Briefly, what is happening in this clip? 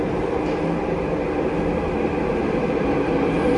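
Subway train running through the station.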